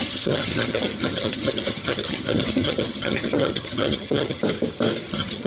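Blocks of gym chalk being crushed and ground with a stick in a glass dish: a dense run of dry, gritty crunches and scrapes, with several louder sharp crunches in the second half.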